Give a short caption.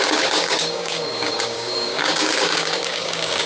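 Bissell upright vacuum cleaner running on a rug, its motor note wavering up and down. About ten loud, sharp clatters break through it, typical of coins being sucked up and rattling through the nozzle.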